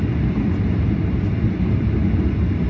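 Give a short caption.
Cabin noise of a Boeing 737 moving on a rain-soaked runway: a steady low rumble from the jet engines and the rolling airframe.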